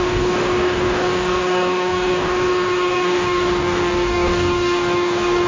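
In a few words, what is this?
RC plane motor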